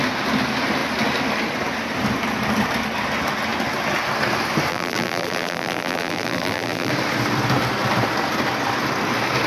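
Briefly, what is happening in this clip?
Model train running on its layout track: a steady whir of the locomotive motor and the wheels on the rails.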